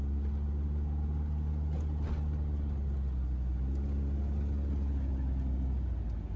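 A car driving at a steady speed, heard from inside the cabin: a loud, steady low rumble of engine and road noise that eases off about six seconds in.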